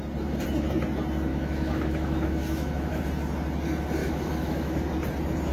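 Steady low rumble and hum of a passenger train carriage running, heard from inside the car, with one short knock near the end.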